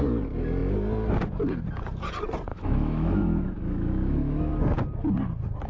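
Motor vehicle engine revving loudly, its pitch wavering up and down in two long surges.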